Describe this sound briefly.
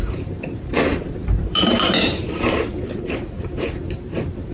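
A metal spoon clinking against a cereal bowl while scooping Reese's Puffs.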